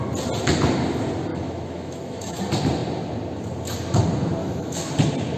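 Bows being shot in a large hall: about five sharp snaps of bowstrings released and arrows striking the target butts, spaced irregularly over a few seconds.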